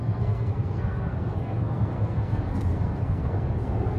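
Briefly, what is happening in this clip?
Wuppertal suspension railway car running: a steady low rumble with no breaks.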